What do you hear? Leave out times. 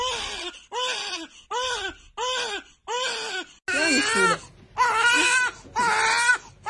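Newborn babies crying: long wails that rise and fall in pitch.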